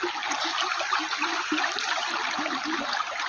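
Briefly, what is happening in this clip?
Shallow rocky stream flowing over and between stones: a steady, even rush of running water.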